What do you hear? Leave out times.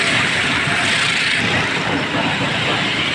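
Steady, loud roadside street noise: traffic running past mixed with the murmur of a crowd.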